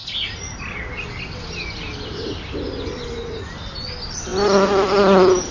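Bees buzzing, with one passing close and loud for about a second near the end, its hum wavering in pitch; birds chirp in the background.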